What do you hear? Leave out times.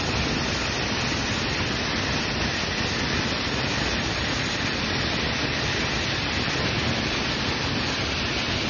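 Sandblaster nozzle blasting a loud, steady hiss of compressed air and grit, stripping rust off an excavator's hydraulic cylinder casing.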